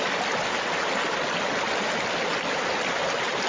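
Muddy floodwater rushing and churning through the arches of a canal bridge: a steady, unbroken rush of turbulent water from a canal running very high.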